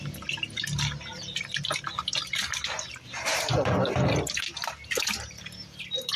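Water dripping and trickling from a plastic colander into a bucket below. There is a louder splash about three and a half seconds in as hands stir in the colander.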